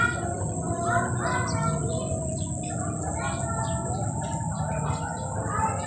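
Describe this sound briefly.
Small birds chirping and twittering in many short, repeated calls, over a steady high-pitched whine.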